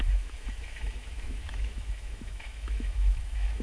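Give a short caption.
Wind buffeting the microphone of a skier's camera during a downhill run.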